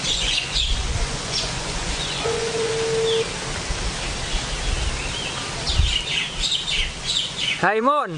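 Small birds chirping in quick, repeated short calls over a steady outdoor background hiss, with a single short steady tone of about a second partway through.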